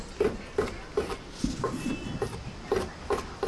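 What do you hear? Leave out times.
Kitchen knife chopping boiled pork intestines and soondae on a wooden cutting board.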